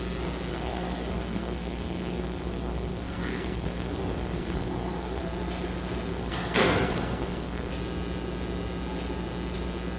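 Steady low room hum in a pause between talk, with one short noise about six and a half seconds in and a fainter one near the end.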